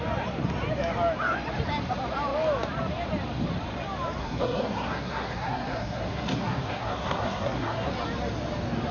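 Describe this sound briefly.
Background chatter of many people talking at once, no single voice standing out, over a steady low rumble of wind on the microphone.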